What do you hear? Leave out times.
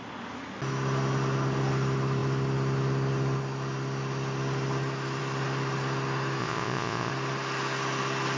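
Motorcycle engine running steadily at highway cruising speed, a constant drone over wind and road noise.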